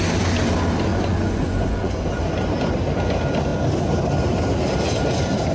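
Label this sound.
commuter train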